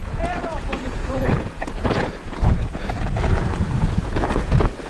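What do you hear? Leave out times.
Mountain bike riding down a stony dirt singletrack: tyres on dirt and loose stones, with the bike clattering and rattling irregularly over the bumps over a constant low rumble.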